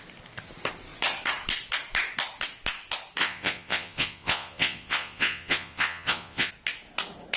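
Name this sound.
clicking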